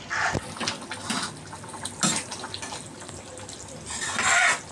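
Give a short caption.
Metal ladle stirring simmering chicken gravy in a metal kadai: wet sloshing swells a few times.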